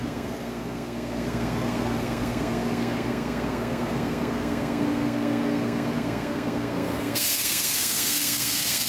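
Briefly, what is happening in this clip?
MTR East Rail Line mid-life refurbished electric train heard from inside the carriage: steady running noise and hum with a few sharp knocks.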